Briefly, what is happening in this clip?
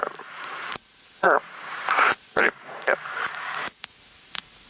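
Voices in the cockpit headset audio, too unclear to make out, in two stretches.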